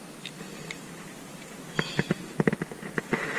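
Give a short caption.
Hands handling fishing tackle while baiting a hook and picking up the rod.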